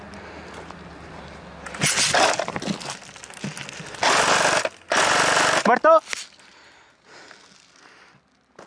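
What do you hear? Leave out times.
Airsoft electric gun firing full-auto bursts.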